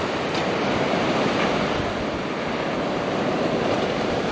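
Ocean surf washing onto the beach, a steady rush of breaking waves, with some wind on the microphone.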